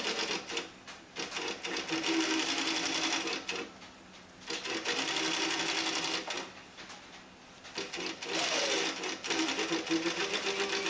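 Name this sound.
sewing machine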